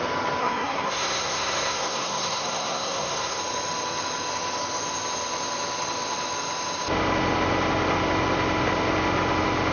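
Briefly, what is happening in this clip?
Grinding wheel on the arbor of a Kearney & Trecker horizontal mill, running with a steady whine while it grinds the top of a hardened, weld-built-up steel rack. The hiss of the wheel on the hard steel comes and goes.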